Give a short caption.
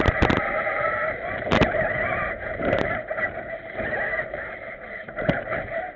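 A remote-control 4x4 truck's motor and gears whining as it drives, picked up by a camera mounted on the truck.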